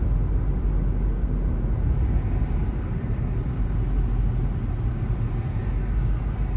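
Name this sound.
car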